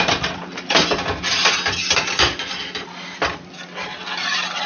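Wire whisk scraping and clicking against the inside of a skillet as it stirs a mushroom pan sauce, in irregular strokes with a few sharper clacks.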